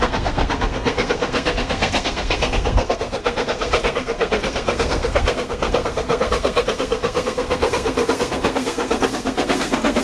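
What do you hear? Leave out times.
Steam locomotive hauling a train of coaches, its exhaust beats building as it draws near.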